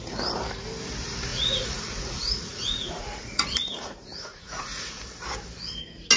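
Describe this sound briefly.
Metal spatula stirring and scraping thick curry in an aluminium kadhai, with sharp clinks against the pan. A bird chirps over it, several short chirps.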